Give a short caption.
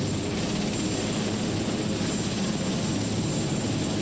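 Sikorsky VH-3 Sea King helicopter (Marine One) running on the ground with its main rotor turning: a steady, loud turbine whine over the rotor noise.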